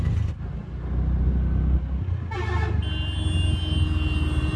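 Steady low rumble of a motorcycle on the move. About three seconds in, a vehicle horn sounds and holds steadily for about two seconds.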